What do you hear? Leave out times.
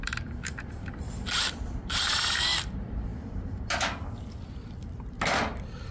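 A cordless drill-driver whirring in a few short bursts.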